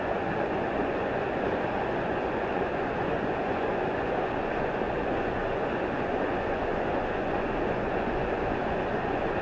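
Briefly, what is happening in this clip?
River water rushing over a shallow rocky riffle: a steady, even rush of whitewater.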